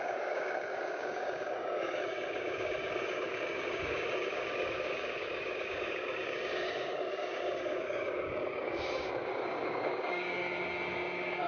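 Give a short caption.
RC construction machines and RC truck running, a steady engine-like drone layered with motor and gear whine.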